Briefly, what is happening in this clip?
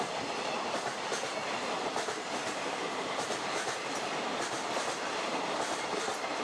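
Freight train of container wagons hauled by an ED76 electric locomotive passing: steady wheel-on-rail noise with clickety-clack of wheels over rail joints.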